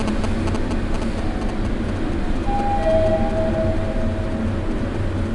beijing, business centre, aufzüge
beijing cityscape - elevator in a big business building - place maybe not located correctly
international city scapes - social ambiences and topographic field recordings
24 May, 17:52